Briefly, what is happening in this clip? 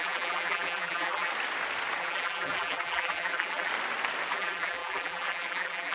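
Large audience applauding.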